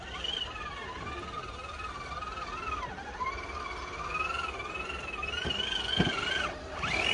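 RC rock crawler's electric drive motor whining, its pitch wandering up and down as the throttle is eased on and off over rocks. There is a light knock about five and a half seconds in, and a quick higher rev near the end.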